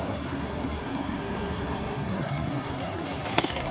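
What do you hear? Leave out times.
Car driving, heard from inside the cabin: a steady low rumble of engine and road noise, with a few short sharp clicks.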